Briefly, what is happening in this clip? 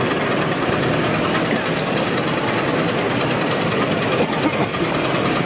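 A model BR Class 26 diesel locomotive's DCC sound decoder plays a steady diesel engine running sound through its small onboard speaker as the train moves along the track.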